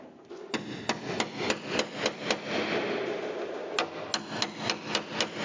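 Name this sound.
hammer and chisel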